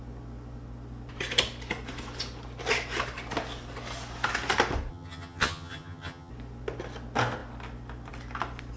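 Cardboard box and clear plastic blister tray being handled and opened: a string of irregular scrapes, taps and crinkles starting about one and a half seconds in.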